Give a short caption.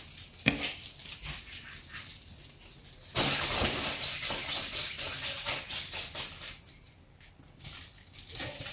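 Rustling and scuffling of kittens playing on a quilted fabric blanket with a feather wand toy, in uneven bursts with light clicks.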